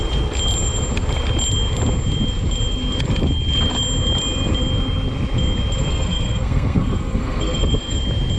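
Mountain bike riding on a dirt trail: a steady rush of wind and tyre rumble, with a high ringing tone that keeps cutting in and out.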